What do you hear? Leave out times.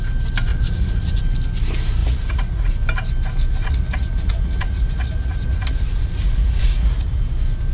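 Scattered metallic clicks and clinks of hand tools and bolts as an Eaton heavy-duty clutch pressure plate is bolted to the flywheel, over a steady low hum.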